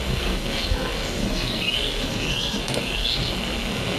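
A steady low hiss, with a small bird chirping three short rising notes in the middle and a single faint click between the second and third chirps.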